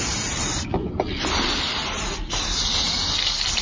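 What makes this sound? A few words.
spray can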